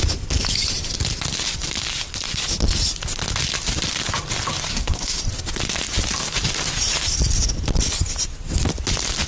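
Dyed gym chalk crushed and crumbled by hand: a dense, continuous run of crisp crunches and crackles as the blocks break apart.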